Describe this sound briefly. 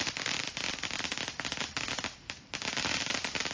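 Crackling ground fireworks spraying sparks.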